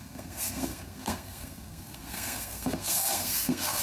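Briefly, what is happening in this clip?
Cardboard shoebox being handled and opened by hand on a wooden floor: scattered sharp knocks and taps, with the loudest late on, and scraping and rubbing of the box and lid in between.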